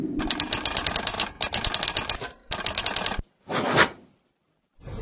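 Typewriter keys clacking in quick keystrokes, about eight a second, in two runs with a brief pause between. A short rasping sound follows near the end of the typing.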